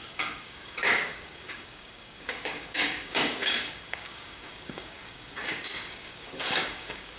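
Scattered metal clinks and taps from a combination wrench and loose bolts being handled while bolts come out of the compressor's finned cylinder head. One clink about five and a half seconds in rings briefly.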